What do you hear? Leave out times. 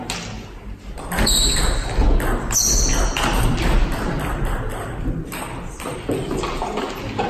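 Sports hall ambience.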